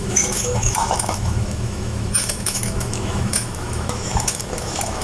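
Several light metallic clinks and scrapes of a steel spoon against a utensil as ground masala paste is spooned out and dropped into the gravy.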